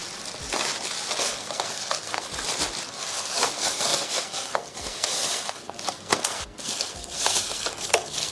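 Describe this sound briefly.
Thin plastic carrier bag rustling and crinkling continuously as takeaway food containers are pulled out of it, with a few sharp knocks among the rustling.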